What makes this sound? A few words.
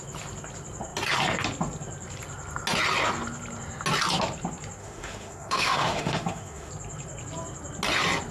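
spatula stirring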